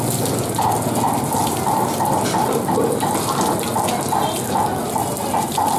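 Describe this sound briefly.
Water gushing from a hose with a brass tap nozzle and splashing unevenly over a scraped goat carcass, running off into a metal basin.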